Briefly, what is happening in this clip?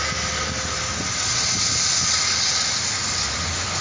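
Diesel engine of a loaded Hino 500 truck running under strain on a steep uphill, not strong enough to make the climb, with other cars passing close by.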